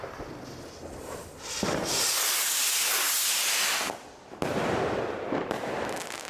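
Weco Highspeed-Bombs firework rockets launching: a loud rushing hiss for about two seconds as they climb. Then a sharp bang just after four seconds in as a bursting charge breaks, followed by two lighter bangs.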